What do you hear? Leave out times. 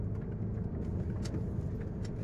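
Steady engine and road drone of a truck heard from inside its cab while driving, with occasional light clicks.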